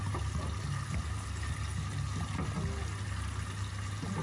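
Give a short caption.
Kitchen tap running steadily into a stainless steel sink as fresh eggs are rinsed under it, with a few sharp clicks as washed eggs are set down among the others.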